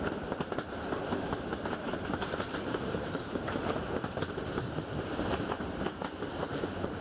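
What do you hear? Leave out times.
Passenger train coach wheels rolling over the rails at speed, heard from an open window alongside the coaches: a loud, steady rumble with a dense run of clicks.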